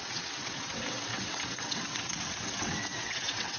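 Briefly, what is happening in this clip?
Potato kababs shallow-frying in hot oil in a pan: a steady sizzle and crackle of the oil as they are turned over, with a few faint clicks.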